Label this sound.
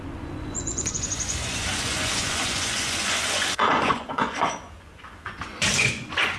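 dishes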